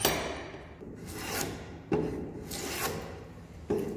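Hand plane being pushed along a board clamped in a woodworking bench vise: about three strokes, each starting abruptly and swelling into a rasping hiss of shaving wood.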